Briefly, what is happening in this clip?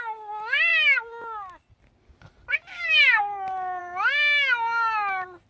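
Scottish Fold cat giving two long, wavering complaining meows.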